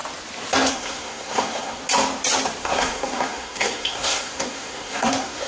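A spoon scraping and clattering against a frying pan as chicken and its masala are stirred, with frying hissing underneath. The strokes come irregularly, the loudest about a second in, around two seconds in and about five seconds in.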